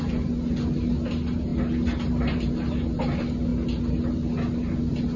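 Domestic cat purring steadily while its face is stroked, with a short rustle first.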